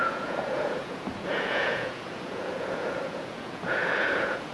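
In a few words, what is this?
breathing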